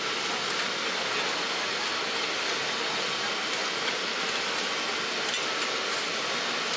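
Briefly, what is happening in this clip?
Steady hiss and hum of a deep-frying food stall, with faint background voices and a few light crackles.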